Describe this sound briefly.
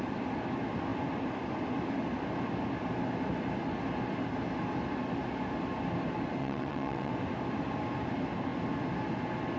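Tokyo Metro 07 series electric train running at steady speed, heard from inside the car: a steady rumble of wheels on rail with a steady whine from the drive under it.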